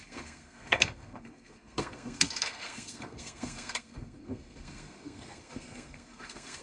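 A lee cloth being let down and a person climbing out of a small sailboat's bunk: fabric rustling with a few sharp clicks and knocks, the loudest about a second in.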